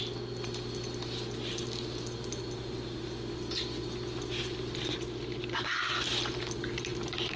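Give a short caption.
Pembroke Welsh Corgi snuffling and nosing along a fleece dog bed, hunting for crumbs of a crunchy treat: scattered short sniffs and small scratchy noises.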